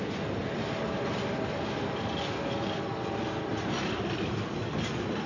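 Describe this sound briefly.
Double-stack container freight train rolling past, its wheel and rail noise building steadily louder, with clickety-clack of wheels over rail joints.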